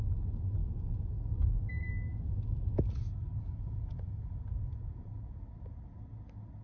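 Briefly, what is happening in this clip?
Car driving.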